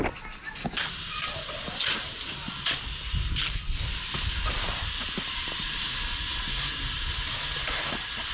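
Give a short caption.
Hand digging in sandy soil.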